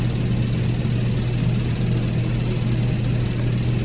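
A steady low hum with a faint hiss behind it, unchanging throughout: background machine noise in the room.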